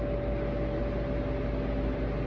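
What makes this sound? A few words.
singing bowl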